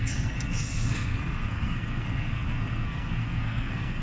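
Volvo FH460 truck's 13-litre six-cylinder diesel running steadily, heard from inside the cab. A brief hiss comes in two short parts within the first second or so.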